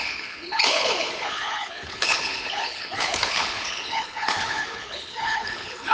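Badminton rally: rackets strike the shuttlecock about five times, roughly a second apart, with court shoes squeaking on a wooden gym floor between the hits.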